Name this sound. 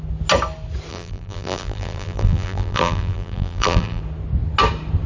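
gib key puller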